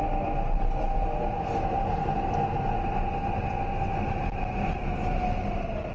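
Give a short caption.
Seoul Subway Line 6 train heard from inside the car.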